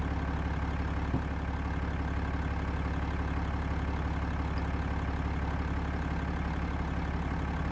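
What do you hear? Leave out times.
Ram 2500 pickup's engine idling steadily.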